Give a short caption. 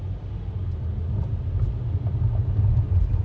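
Low road and engine rumble heard inside a car's cabin, growing steadily louder as the car pulls away on a green light and picks up speed.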